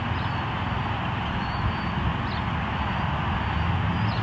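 Steady outdoor noise with wind rumbling on the microphone, and a few short, high bird chirps now and then.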